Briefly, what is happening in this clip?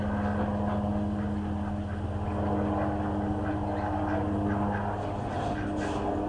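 A steady low mechanical hum, like an engine or motor running.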